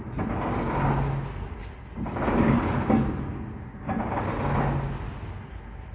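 LESHAN six-cavity electric extrusion blow moulding machine cycling on a test run. There are about four rushing, hissing bursts a second or so long as its mould carriages and air-driven blow heads move, a short low hum comes with two of them, and the sound eases off near the end.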